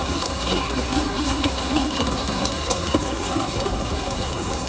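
Drinking-water vending machine filling a 5-litre plastic bottle: water running steadily into the bottle, with a steady hum beneath it.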